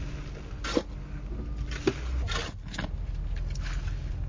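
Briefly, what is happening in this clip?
Sand being scooped with a shovel and poured out.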